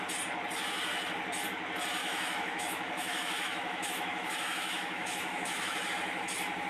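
Sawmill machinery running steadily: an engine drone with a fast pulsing beat, under a hiss that swells and fades every second or so.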